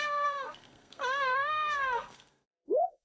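A cat meowing twice, each meow long and held at a fairly steady pitch, then a short upward-sliding squeak near the end.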